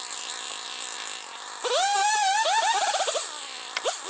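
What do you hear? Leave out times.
Husqvarna T540 XP Mark III two-stroke top-handle chainsaw running: a few quick throttle blips.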